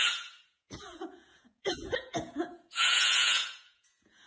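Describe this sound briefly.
Sulphur-crested cockatoo making harsh, cough-like sounds.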